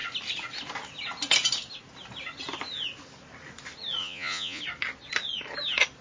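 Chickens calling with many short, falling peeps, over the knocks and scrapes of a knife cleaning and cutting fish on a wooden block, with a sharper knock just before one and a half seconds in.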